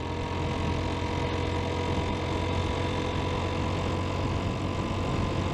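Motorcycle engine running steadily at cruising speed, under a constant rush of wind and road noise from riding on the open highway.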